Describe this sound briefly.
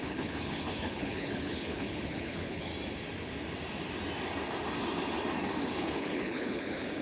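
BNSF freight train of covered hoppers and tank cars rolling past at close range: a steady rumble of steel wheels on rail with clickety-clack over the rail joints.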